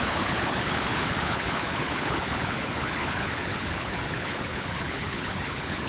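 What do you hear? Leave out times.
Steady, even rush of a mountain river running over rocks.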